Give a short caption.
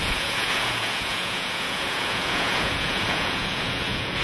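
Hurricane wind and heavy rain: a steady rush of noise, with wind gusting hard against the microphone.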